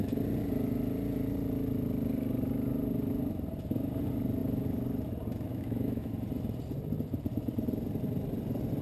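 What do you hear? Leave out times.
Adventure motorcycle's engine running as the bike is ridden slowly over a rocky dirt trail, its speed rising and falling with the throttle, with clatter from the rough stony ground.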